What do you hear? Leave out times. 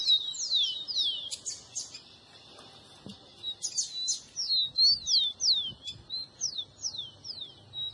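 Rufous-collared sparrows (tico-tico) singing: clusters of sharp, quick whistled notes that each slide downward, in phrases with short pauses between them.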